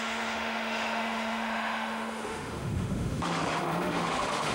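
Helicopter hovering: a steady engine-and-rotor hum with one held tone. About three seconds in, it gives way to the louder, rattling engine of a tracked over-snow vehicle.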